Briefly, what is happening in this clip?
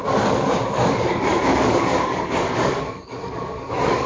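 Propane torch flame burning steadily as it chars wooden boards.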